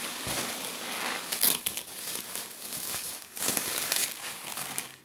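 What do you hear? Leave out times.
Bubble wrap crinkling and rustling as it is pulled and folded by hand to unwrap a package: an irregular stream of crackles, with louder crinkles here and there.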